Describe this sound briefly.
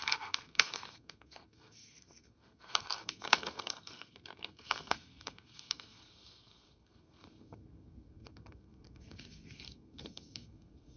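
Plastic candy-bag film crinkling and being torn open by hand, in irregular bursts.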